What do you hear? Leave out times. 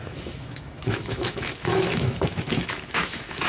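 Clear plastic stretch wrap and a plastic courier bag crinkling as scissors cut through them.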